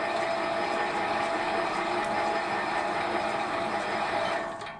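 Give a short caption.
Metal lathe spinning a boring bar between chuck and tailstock centre, taking a boring cut through a small engine cylinder, with a steady hum and a bit of vibration.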